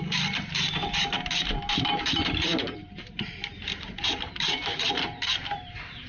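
Socket ratchet wrench clicking in quick runs, with a short pause about halfway, as bolts on a tractor's rear PTO housing are backed out to remove the PTO shaft.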